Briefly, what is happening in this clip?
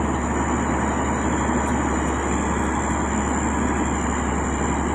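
Diesel engine of heavy road-construction machinery running steadily under load.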